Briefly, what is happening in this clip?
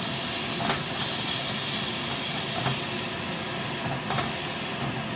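Beef burger patties sizzling in a hot frying pan, a steady hiss with a few faint clicks.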